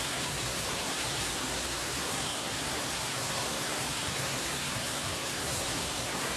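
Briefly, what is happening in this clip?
Waterfall pouring into a plunge pool: a steady, dense rush of falling water, with faint voices of people now and then.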